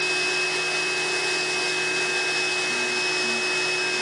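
X-Carve CNC router's spindle running at speed, a steady whine over a hiss, spinning free above the ash panel before the carve begins.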